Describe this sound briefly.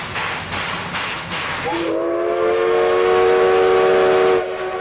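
C11 steam locomotive hissing steam with a rapid, even pulse.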